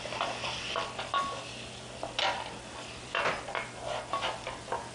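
A spoon clinking and knocking against a frying pan while mushrooms and bell peppers are stir-fried, in irregular knocks every half second or so, the loudest about two and a half seconds in.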